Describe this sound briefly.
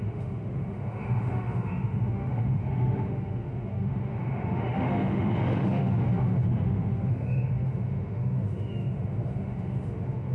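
Yamagata Shinkansen Tsubasa train heard from inside the passenger cabin while running at speed: a steady low rumble.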